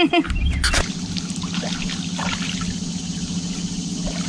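Handling noise in a small jon boat: a low thump with a sharp knock about a second in, then a steady low hum with faint trickling water.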